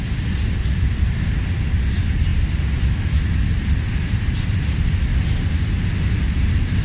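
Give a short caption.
Freight train of open coal wagons rolling past close by: a steady low rumble of wheels on rail, with a few faint, irregular clicks.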